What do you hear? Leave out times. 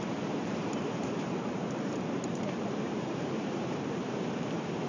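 Steady rush of river water pouring over a weir, an even noise that does not change.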